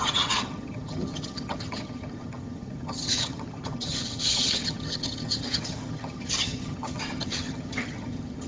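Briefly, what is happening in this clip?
Intermittent rustling and light clicks from cheek swabs, their plastic sleeves and paper cups being handled on a table, with a few louder rustles.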